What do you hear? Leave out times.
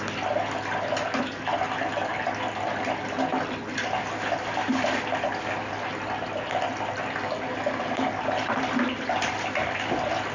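Water trickling steadily from a small tabletop fountain, with scattered short splashes and taps as a green-winged macaw bathes in it, over a steady low hum.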